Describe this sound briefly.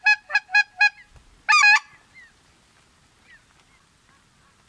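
Goose call blown by a hunter: a fast run of about ten short honks.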